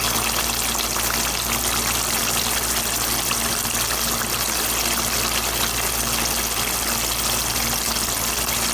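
Chicken tikka masala gravy simmering in a nonstick pan, a steady bubbling hiss, as thick cooking cream is poured in.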